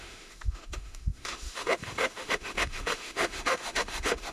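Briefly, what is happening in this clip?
A knife blade shaving and scraping a stick of wood into tinder.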